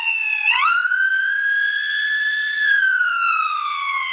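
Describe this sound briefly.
SAMU ambulance motorcycle's siren on the wail tone.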